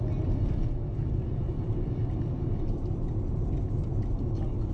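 Steady low rumble of a car on the move: engine and road noise, even throughout.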